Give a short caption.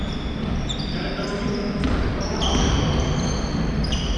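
Basketball shoes squeaking on a sports-hall court floor in many short, high squeals, mixed with ball bounces and the thuds of running feet.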